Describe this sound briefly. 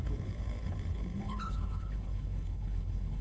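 Inside a moving car.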